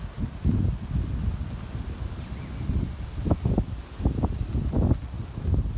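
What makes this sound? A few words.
wind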